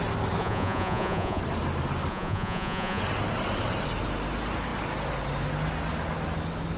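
Road traffic: motor vehicle engines running nearby with a steady low hum over the general noise of the street.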